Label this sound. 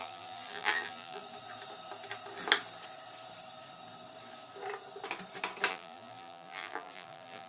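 sewing machine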